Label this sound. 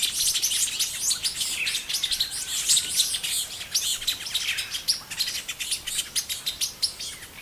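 birds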